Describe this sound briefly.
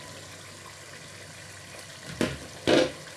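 Tomato stew with meat and stock bubbling and sizzling steadily in a large pot on the stove.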